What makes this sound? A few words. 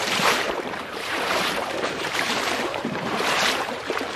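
water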